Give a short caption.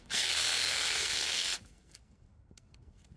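Parkside PAAS 12 A1 12-volt cordless garden saw, a small reciprocating pruning saw, sawing through a wooden branch. Its motor starts in short blips.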